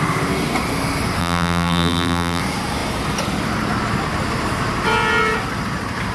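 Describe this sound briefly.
Vehicle horns honking in slow, jammed traffic: about half a dozen short horn blasts.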